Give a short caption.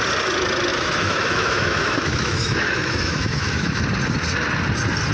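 Fiat 640 tractor's diesel engine running steadily under load as it works loose soil with a rear blade.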